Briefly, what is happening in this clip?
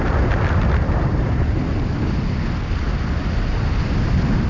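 Car driving along a road, heard as a loud, steady rumble of wind buffeting the microphone mixed with tyre and road noise.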